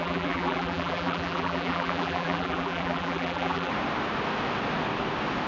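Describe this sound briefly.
Loud, steady din of cement packing-plant machinery, with bag conveyors and packing machines running continuously and no separate knocks or changes.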